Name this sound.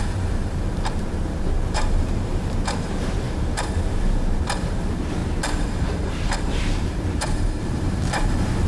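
clock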